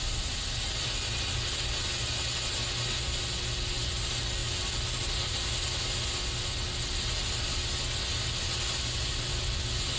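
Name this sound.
aerosol spray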